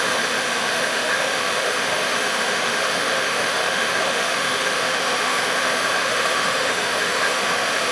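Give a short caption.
Electric heat gun running steadily, its fan blowing a constant rush of air with a faint low hum and a thin whistle, heating a bolt to soften the Loctite thread-locker on it.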